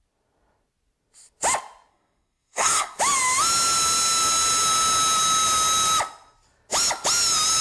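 Electric drill/driver running screws into a plastic housing: a short blip, then two steady runs of the motor of about three seconds each, each spinning up and cutting off, with quick blips of the trigger near the end.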